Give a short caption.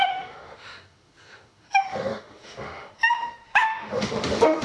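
Dogs at rough play, a Huskita puppy among them, barking and giving short high yips.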